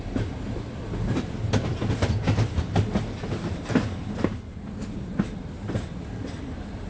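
Passenger train's wheels clattering over rail joints at speed, heard aboard: a steady low rumble with a dense, irregular run of sharp knocks through the middle seconds. The track is in poor technical condition, which the knocking reflects.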